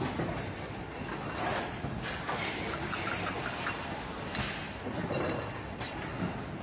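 Automatic bottle case-packing machine running: a steady mechanical clatter with a sharp stroke every second or so as the gripper heads move, and bottles clinking on the conveyor.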